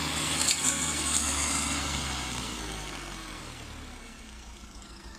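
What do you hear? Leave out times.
LKT 80 forestry skidder's diesel engine running, its pitch rising and falling as it is revved under work.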